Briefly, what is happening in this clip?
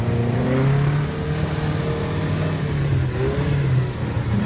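Off-road vehicle's engine running under load, its revs rising and falling as it drives up a slippery dirt track, heard from inside the cab.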